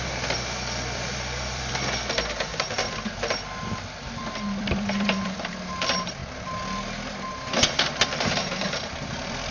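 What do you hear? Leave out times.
Case 590 Super M backhoe loader's diesel engine running steadily.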